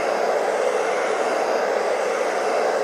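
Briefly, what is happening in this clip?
Handheld hair dryer running steadily, blowing a constant stream of air.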